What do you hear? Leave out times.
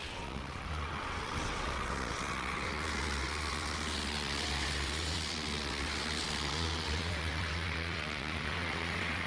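Road traffic on a city street: vehicles running past.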